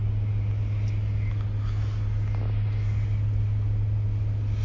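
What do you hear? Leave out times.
Steady low rumble inside a vehicle's cabin while driving.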